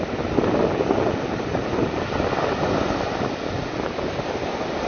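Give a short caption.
Rough Baltic Sea surf breaking on the shore and washing up the sand.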